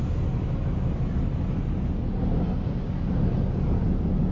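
Steady low rumble of a boat engine running, with wind buffeting the microphone.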